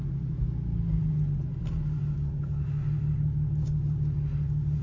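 Infiniti G37's VQ-series 3.7-litre V6 with a muffler-delete exhaust idling in the cabin, a steady low drone with no revving.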